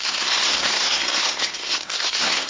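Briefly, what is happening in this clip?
Clear plastic bag wrapped around a handheld vacuum cleaner crinkling continuously as hands turn and handle it.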